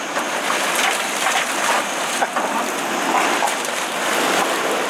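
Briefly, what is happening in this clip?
A pickup truck running and driving, with water sloshing and splashing in its tarp-lined bed.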